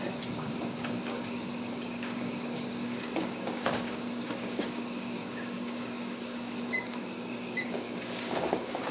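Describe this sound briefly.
Light scattered taps, clicks and rustles of a Ragdoll kitten playing with toys on a tile floor, over a steady low electrical hum from an appliance in the room.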